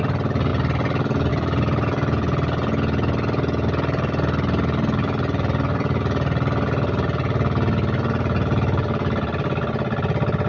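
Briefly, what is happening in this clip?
Small fishing boat's engine running steadily.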